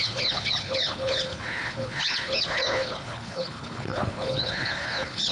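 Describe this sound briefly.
Several birds calling.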